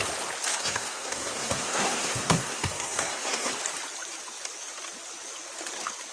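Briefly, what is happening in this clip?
Water sloshing and trickling against the hull of a small wooden fishing boat, with scattered knocks and splashes as a gill net is handled and paid out over the side.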